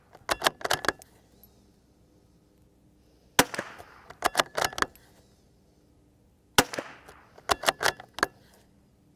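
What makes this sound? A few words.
rifle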